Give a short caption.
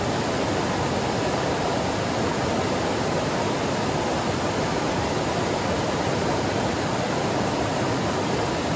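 Waterfall: a steady, unchanging rush of falling water, fullest in the low and middle range, with no separate splashes or changes.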